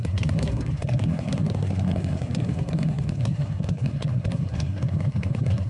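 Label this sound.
car engine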